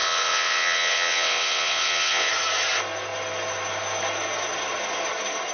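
Band saw crosscutting a wooden board: the blade's steady cutting noise over the running machine. It drops in level a little before halfway as the blade clears the wood, then the saw keeps running, with a brief click near the end.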